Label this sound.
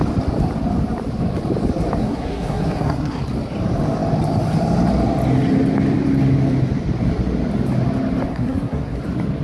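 bus engine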